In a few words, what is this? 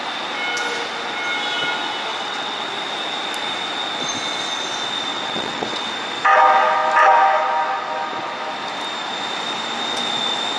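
light rail train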